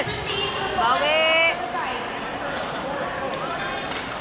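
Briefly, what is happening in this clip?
Badminton rally on a wooden indoor court.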